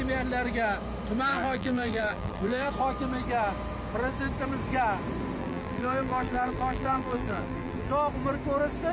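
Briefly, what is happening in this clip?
A man talking over the steady engine drone of a Volvo ABG6870 asphalt paver working nearby.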